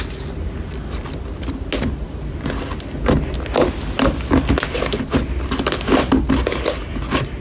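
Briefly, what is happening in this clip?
Homemade glue slime being kneaded, squeezed and stretched by hand, giving irregular sharp pops and clicks as air pockets in it are squeezed out.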